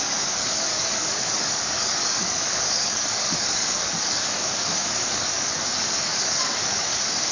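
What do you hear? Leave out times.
Steady, even hiss of outdoor background noise with faint voices mixed in.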